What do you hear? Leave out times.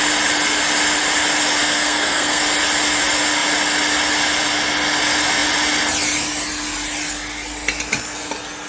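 Hot air rework station blowing steadily, a fan hiss with a constant hum, while inductors are reflowed back onto a laptop motherboard.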